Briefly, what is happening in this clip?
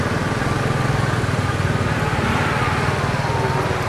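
Steady background rumble of road traffic.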